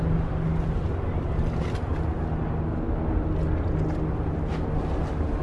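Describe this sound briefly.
Steady expressway traffic noise.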